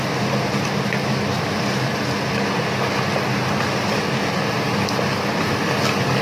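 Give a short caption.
Steady hum of an induction cooktop's cooling fan.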